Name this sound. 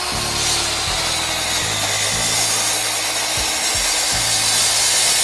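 miter saw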